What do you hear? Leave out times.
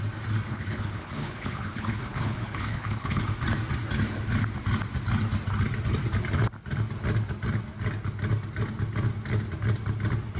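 Chevrolet 350 small-block V8 in a 1967 Camaro idling on a cold engine, with the uneven, loping beat of a performance camshaft.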